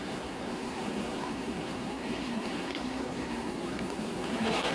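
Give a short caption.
Porsche Cayman's flat-six running at idle as the car creeps forward on gravel.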